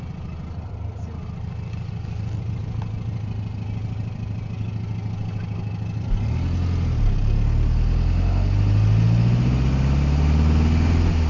Soundscapes > Other
Moteur coccinelle - old car motor driving
Moteur de vieille voiture (coccinelle), Zoom H4 XY